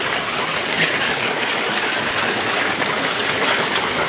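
A small waterfall pouring into a pool, a steady rush of water close by.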